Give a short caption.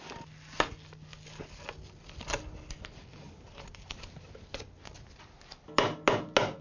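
Turning tool cutting basswood spinning on a lathe, with the lathe motor's low hum underneath.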